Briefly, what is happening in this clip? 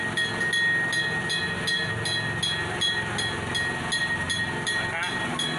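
Small amusement-park tourist train running, heard from inside its open carriage: a steady drone with a quick, even ticking and a steady high whine.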